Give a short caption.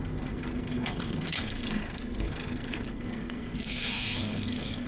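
A steady mechanical hum from the boat.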